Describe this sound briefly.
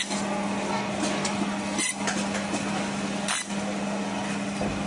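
Electric band saw running with a steady hum while its blade rasps through a large rohu fish, cutting scales and bone.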